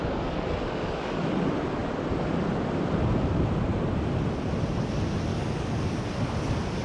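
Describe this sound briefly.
Whitewater of a class IV river rapid rushing and crashing around a raft at about 9000 cfs.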